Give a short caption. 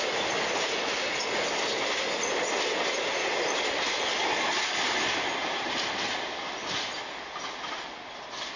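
Class 37 diesel locomotive passing close with its train.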